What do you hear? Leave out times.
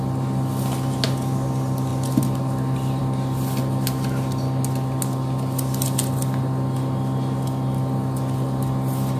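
Steady low hum, likely electrical, with faint scattered clicks and crinkles of plastic craft wire being pulled tight and woven by hand.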